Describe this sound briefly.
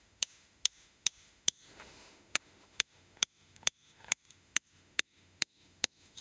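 Steel chisel struck over and over with a hand hammer against a stone block.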